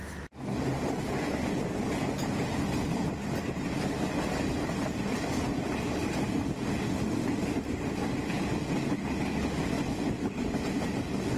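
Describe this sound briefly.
Passenger train running along the line: steady, loud noise of the wheels on the rails and the moving carriage, heard from on board.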